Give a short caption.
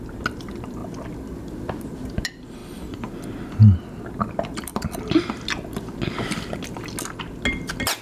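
Metal straws and a metal spoon clinking and scraping against a glass bowl of jelly drink, with sipping through the straws. Three short low hums are heard in between.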